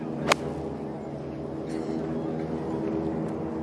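A golf club striking the ball on a full approach shot from the fairway: one sharp, crisp strike about half a second in. A steady hum runs underneath.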